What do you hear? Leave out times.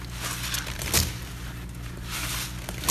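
Rubber-gloved hands squeezing and wringing soap- and paste-soaked kitchen sponges, giving wet crackly squelches of foam.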